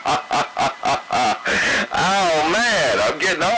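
Sound received over a CB radio: about two seconds of rapidly chopped, stuttering sound, then wavering voice-like calls whose pitch swings up and down.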